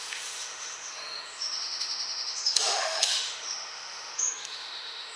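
Hobart A200 mixer's gear-change lever being worked by hand, with a couple of metallic clunks about two and a half seconds in. A bird sings rapid high trills in the background.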